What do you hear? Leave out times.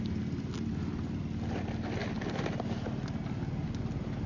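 Deer hooves clicking and scuffing on paving tiles as the animals shift about, over a steady low hum.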